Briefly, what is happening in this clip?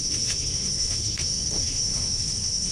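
A steady high insect drone, with scattered crackles and snaps of dry corn husks being torn from the ears by hand.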